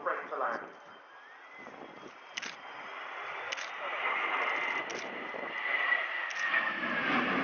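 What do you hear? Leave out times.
Fighter jet engines.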